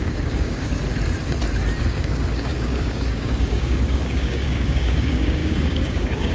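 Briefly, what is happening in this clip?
Steady outdoor background noise: a low rumble under a light, even hiss.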